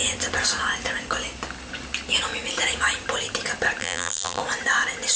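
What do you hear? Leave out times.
A woman whispering in Italian, close to the microphone in ASMR style, talking steadily with crisp hissing s-sounds.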